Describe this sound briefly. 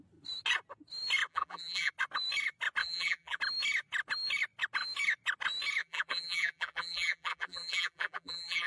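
Grey francolin (desi teetar) calling: a single short note.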